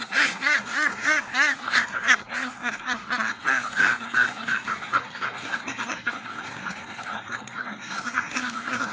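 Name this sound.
duck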